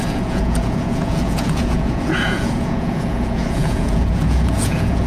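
Plush toy figures being moved by hand in a toy wrestling ring: faint rustles and small knocks over a steady low hum.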